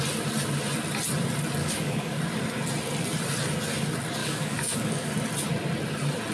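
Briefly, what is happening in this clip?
Yellow noodles with vegetables sizzling in a steel wok as a wooden spatula tosses and scrapes them, with scattered sharp knocks of the spatula against the wok over a steady low hum. The noodles are being stir-fried until dry.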